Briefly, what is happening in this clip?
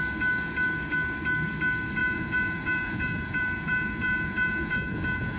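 Freight train of tank cars rolling past: a steady rumble of wheels on the rails, with a steady high ringing tone above it from the grade crossing's warning bell.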